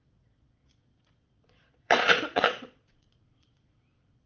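A woman coughs twice in quick succession, about two seconds in.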